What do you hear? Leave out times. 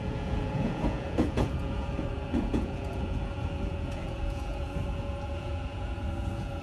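Hanshin 1000 series electric train heard from inside the car as it brakes: the Mitsubishi IGBT VVVF inverter and traction motors give a steady whine that slowly falls in pitch as the train slows, over a rumble of wheels on rail.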